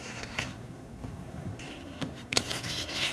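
A picture-book page being handled and turned: paper rustling and brushing, with small clicks. It starts about two seconds in after a near-quiet start and grows louder toward the end.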